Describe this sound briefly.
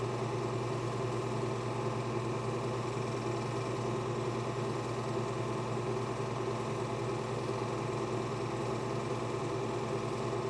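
Film projector running with a steady, unchanging mechanical hum.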